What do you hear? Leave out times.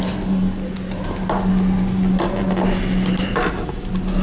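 Close-up handling noises of a keyboard circuit board and its small parts on a wooden tabletop: light taps, clicks, scrapes and rustles.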